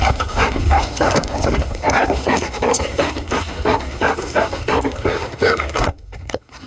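German Shepherd panting hard with a tennis ball held in its mouth, about three quick breaths a second. A sharp knock near the end cuts the panting off.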